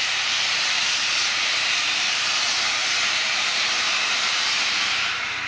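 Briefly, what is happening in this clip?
Standing steam locomotive blowing off steam.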